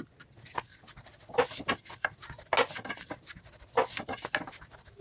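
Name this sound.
rolling pin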